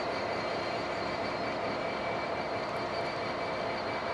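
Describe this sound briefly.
Class 66 diesel locomotive's two-stroke V12 engine running steadily as it hauls a long freight train at very low speed.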